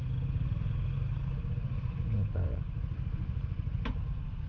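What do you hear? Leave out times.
Yamaha XMAX motor scooter engine running at low speed as the scooter pulls in and parks. A steady low rumble, with a few sharp clicks and knocks along the way.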